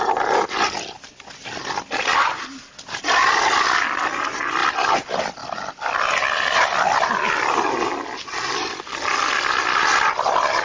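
A wolf growling and snarling while it fights with a person, nearly without pause, with brief breaks about one and two and a half seconds in.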